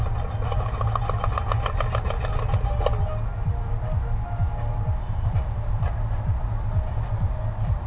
Berlin, Tempelhofer Feld - field ambience /w percussion, birds and crickets
20:37 Berlin, Tempelhofer Feld - field ambience
Deutschland, 26 July